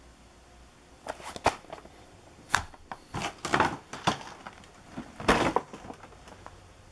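Handling noise as fireworks and their packaging are moved about: a run of sharp clicks, knocks and crackles over a few seconds, loudest about two seconds in and again near the end.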